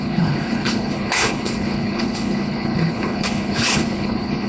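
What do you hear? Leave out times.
A few sharp metallic clicks and taps from a screwdriver and screws on the sheet-metal chassis of a satellite receiver being screwed back together.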